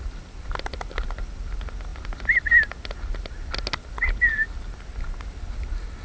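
A bird gives two short chirping calls, each a quick rise and fall, about two and four seconds in. Scattered clicks and crunches from footsteps on a gravelly path come before each call.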